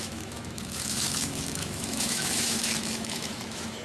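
Clear plastic wrapping crinkling as it is pulled off a power bank by hand, in several irregular rustling bursts, the loudest between two and three seconds in.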